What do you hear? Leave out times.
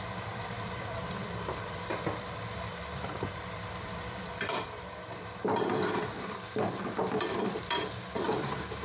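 Chopped tomatoes, onions and mint frying in oil in a pot with a steady sizzle.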